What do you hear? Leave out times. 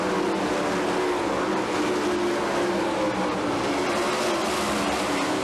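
A field of 410 sprint cars racing: several 410-cubic-inch V8 engines running hard at once in a loud, continuous din, the pitch rising and falling as the cars power down the straights and lift into the turns.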